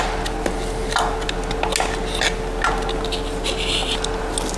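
Light metal clicks and clinks, about seven separate ones, as a new throwout bearing is worked onto the clutch fork inside a Subaru Impreza's transmission bell housing, with a brief scrape of metal rubbing a little after halfway.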